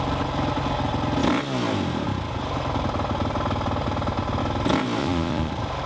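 2007 Honda CRF450R's single-cylinder four-stroke engine idling in neutral and blipped twice, about a second in and again about four and a half seconds in, each rev climbing and dropping back to idle. The revving is the check of the freshly installed Rekluse auto clutch's adjustment (free play gain at the lever).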